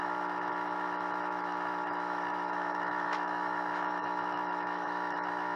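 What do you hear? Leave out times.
A few clicks as the lid of a countertop vacuum sealer is pressed shut.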